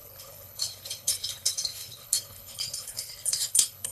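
Metal bowl clinking and scraping against the rim of an aluminium pressure cooker as rinsed ground masala is tipped into the mutton: a run of sharp clinks starting about a second in and growing busier toward the end.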